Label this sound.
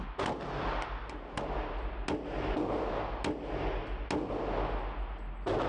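gunshot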